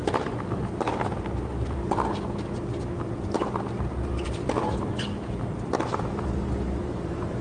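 Tennis rally opening with a serve: a series of sharp pops from the ball being struck by rackets and bouncing on the hard court, roughly a second or so apart, with about six standing out.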